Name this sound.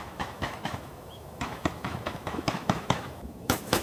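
knocking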